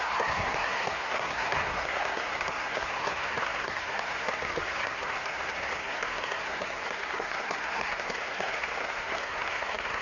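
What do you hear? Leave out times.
Theatre audience applauding steadily: many hands clapping together during curtain-call bows.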